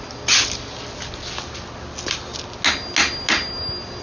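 Hammer tapping a flat wooden stake to pack woven rush cord tight at the corner of a chair seat: sharp wooden taps, one at the start and three in quick succession near the end, with a short scrape about half a second in.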